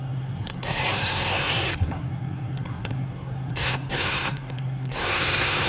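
Cordless drill/driver driving the valve-cover screws into the housing. It runs for about a second, gives two short blips, then runs for about another second. Its motor whine rises and falls in pitch as it speeds up and slows.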